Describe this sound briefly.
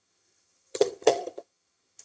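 A scattering of faint, light clicks and taps as a plastic blender cup of smoothie is handled and tipped over a mesh strainer.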